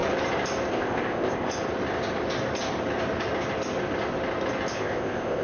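Packaging machine running: a steady mechanical clatter with repeated short, high clicks or hisses about twice a second as its mechanisms cycle.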